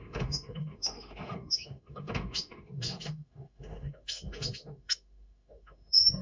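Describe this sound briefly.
Red siskin in breeding condition giving repeated short, high chirps and calls, a few sweeping downward in pitch. Irregular knocks and flutters run through them as the bird moves about the wooden perches of its cage.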